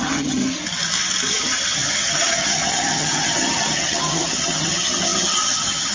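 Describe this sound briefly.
Steady whirring hiss of a log load's pulley running along a long steel skyline cable.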